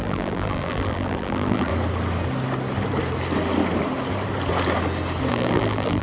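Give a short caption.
Small sea waves washing against the rocks, with wind buffeting the microphone in gusts.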